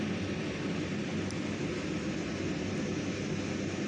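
A steady, even rumbling noise, heaviest in the low range, with no distinct events.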